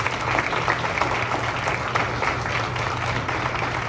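Audience applauding: many hands clapping together at a steady, even level.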